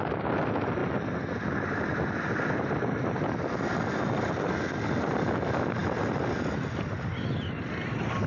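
Wind rushing over the microphone of a moving motorcycle, a loud, steady noise that drowns out the bike's engine. A brief high tone sounds near the end.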